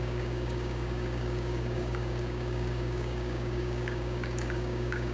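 Water trickling and dripping in a small tabletop rock fountain, with faint scattered drips over a steady low hum.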